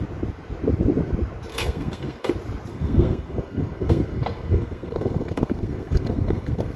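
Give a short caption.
Light metallic clicks and clinks from parts being handled as the protective mesh guard is fitted over the lamp in an air fryer's lid, over a steady rushing fan-like background noise.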